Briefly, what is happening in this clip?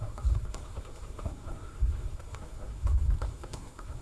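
Stylus tapping and scratching on a tablet surface during handwriting: a run of small irregular clicks, with a few dull low knocks.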